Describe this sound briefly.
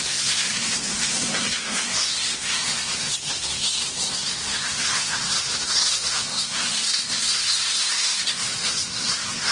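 Large fire crackling and hissing up close: a dense, steady rush of noise full of small pops and snaps.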